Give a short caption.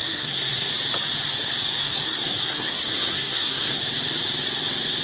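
Steady outdoor background drone: a high-pitched hum over a faint low hum, unchanging throughout, with no distinct calls or knocks.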